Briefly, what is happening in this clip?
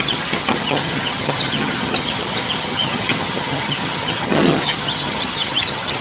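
Screwdriver working the body screws out of a twin-tub washing machine's plastic cabinet: scattered faint clicks and scrapes.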